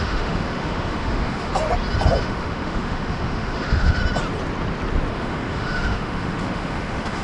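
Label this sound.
livestock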